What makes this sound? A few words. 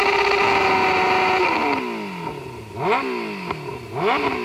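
motorcycle engine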